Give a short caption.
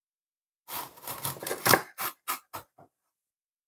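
Chef's knife cutting around the stem of a raw red bell pepper on a bamboo cutting board.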